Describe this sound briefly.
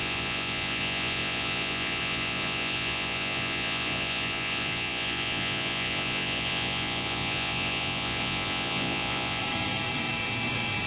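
DMU 5-axis CNC machining centre milling a metal part: a steady spindle whine with several fixed tones over a constant machining noise, unbroken throughout.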